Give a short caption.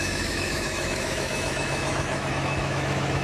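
Rebuilt Caterpillar C13 inline-six diesel engine idling steadily on its first test run after the rebuild.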